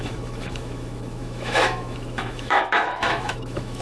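Baking pan knocking and briefly rattling a little under three seconds in as a set sheet of gelatin fake skin is pulled out of it, with a softer rub about a second before. A steady low hum runs underneath.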